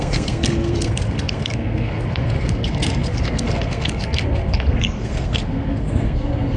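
Cat eating dry kibble: irregular sharp crunches as the cat chews the pellets, over a steady low background rumble.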